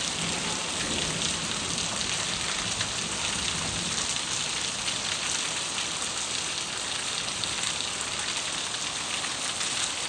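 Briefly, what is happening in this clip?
Heavy summer-storm rain pouring steadily onto a paved, flooded square, a dense even hiss.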